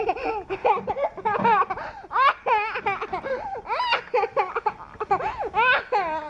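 Toddler laughing and giggling, a quick string of short high-pitched squeals and laughs.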